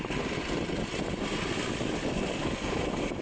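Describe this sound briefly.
Motorcycle running at low speed over a rough, rain-damaged dirt road, its engine blended with steady road noise.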